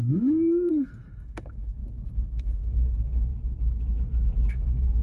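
A person's short wordless vocal sound, a hum that rises and then falls in pitch, lasting about a second; then two sharp clicks and a low rumble.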